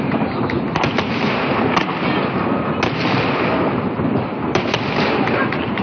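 Aerial fireworks shells bursting during a display: about seven sharp bangs, some in quick pairs, over a steady din from the show.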